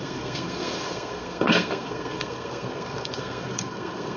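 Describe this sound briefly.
Whiteboard duster wiping briefly across the board.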